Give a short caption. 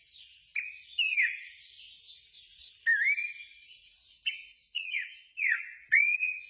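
A caged pelatuk semak, a small brown songbird, singing clear, loud whistled phrases.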